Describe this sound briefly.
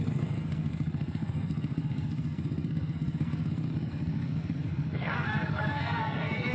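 Several dirt bike engines idling and revving together at a start line, with people talking over them.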